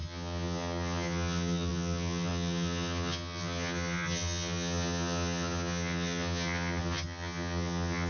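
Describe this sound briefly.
Wind buffeting an outdoor microphone: a steady, fluctuating rumble, with a few sharp clicks scattered through it from handling the rod and reel.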